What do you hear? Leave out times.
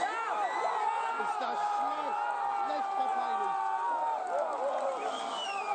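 Spectators at a football match shouting and cheering over a goal, many voices overlapping.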